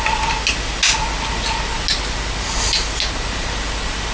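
Several light, scattered clicks and taps of small plastic parts being handled and fitted together: a speaker volume-control pod's circuit board and its plastic case. The loudest click comes about a second in.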